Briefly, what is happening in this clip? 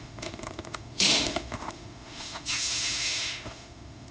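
Packaging being handled and torn open.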